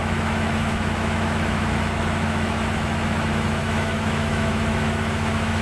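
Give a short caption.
Perkins diesel generator set running steadily at constant speed, with a loud, even low hum.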